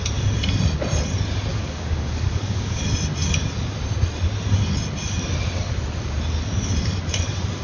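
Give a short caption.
ESEE-3 MIL knife blade being stroked across a fine-grit Japanese water stone to polish its edge.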